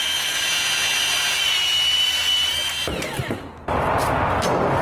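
Cordless powered pipe cutter running on a white plastic pipe: a steady motor whine for about three seconds that stops suddenly, a few clicks, then a second, rougher run starting about three and a half seconds in.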